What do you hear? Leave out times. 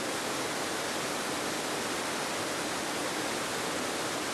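Waterfall pouring over rock ledges into a creek: a steady, even rush of falling water heard from close below, unchanging throughout.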